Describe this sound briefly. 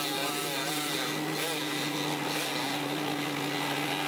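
Model tethered racing hydroplane's engine running flat out, loud and steady.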